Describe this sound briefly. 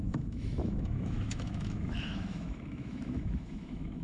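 Bass boat's outboard motor running with a steady low rumble.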